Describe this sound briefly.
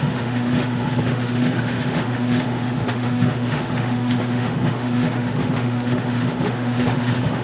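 Magic Chef 20-pound washing machine in its wash phase, agitating an extra-small load at its lowest water level: the motor runs with a steady hum while the water sloshes in the tub.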